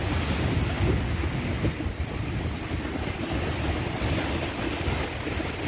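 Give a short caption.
Turbulent, foaming water of the Chenab River rushing steadily below the Head Marala barrage, with wind buffeting the microphone.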